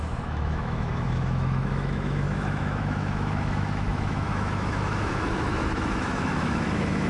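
A truck engine running steadily, a low hum under a constant rush of noise.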